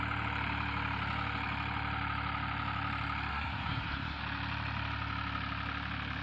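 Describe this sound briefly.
Massey Ferguson 260 tractor's three-cylinder diesel engine running steadily under load while it pulls an 11-tine cultivator through worked soil.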